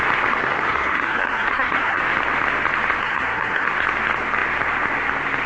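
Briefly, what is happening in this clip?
An audience applauding, many hands clapping together in a steady, dense patter.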